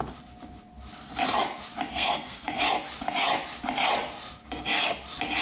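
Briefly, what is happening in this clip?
A knife cutting pickled cucumbers on a plastic cutting board.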